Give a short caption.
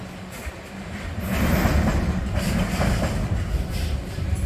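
Freight train's autorack cars rolling past at close range: a steady rumble and clatter of wheels on rail.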